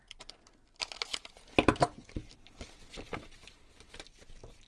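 Pinking shears cutting through paper pages, a run of short snips mixed with paper rustling, the loudest cluster about one and a half seconds in.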